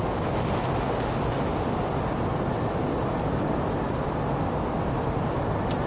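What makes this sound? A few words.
songbird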